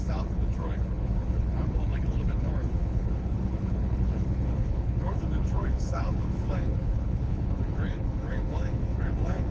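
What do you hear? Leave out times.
Semi truck (2015 Kenworth T680) cruising at highway speed: a steady low engine drone and road noise heard inside the cab. Faint, indistinct voice-like sounds come and go over it.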